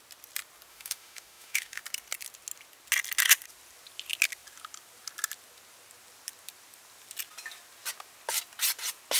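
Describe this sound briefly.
A metal spoon scraping and clicking against a stainless steel tray while mixing flour and egg into batter, in short irregular strokes.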